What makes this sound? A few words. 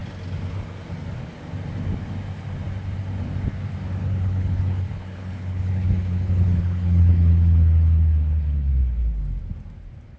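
car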